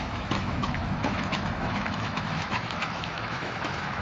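Horses' hooves striking the ground as two horses are led at a walk: a string of irregular, fairly quiet hoof strikes.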